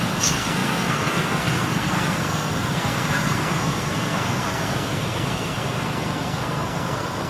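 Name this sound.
ambient noise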